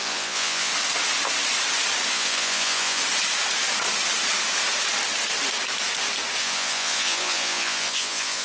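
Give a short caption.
Water splashing and churning steadily in a concrete fish tank as salmon thrash and a landing net is swept through it.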